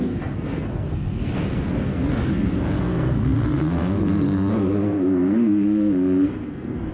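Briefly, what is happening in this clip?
Onboard sound of a factory KTM MX2 motocross bike's 250 cc single-cylinder four-stroke engine at race pace, heard from a helmet camera.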